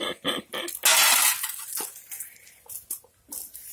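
Short clinks and rattles of objects being handled, with one louder crinkling clatter about a second in.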